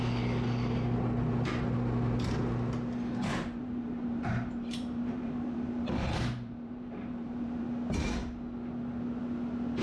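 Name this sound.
angle grinder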